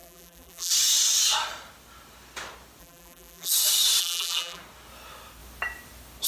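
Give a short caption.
A man breathing out hard with each rep of a bench press.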